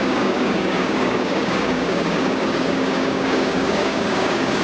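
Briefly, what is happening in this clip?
DAF 95 supersport pulling truck engine running hard at full throttle while dragging a weight sled, loud and steady.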